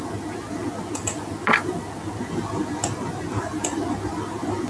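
A single computer mouse click about one and a half seconds in, with a few much fainter ticks, over quiet room tone.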